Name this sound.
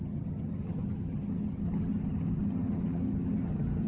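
car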